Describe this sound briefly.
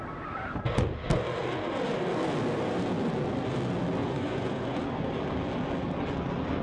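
Ship-launched missile in flight: its rocket motor makes a loud, steady rushing rumble.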